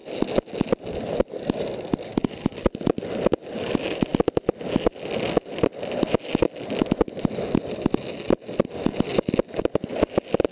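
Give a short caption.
A fireworks display heard from close to the firing point.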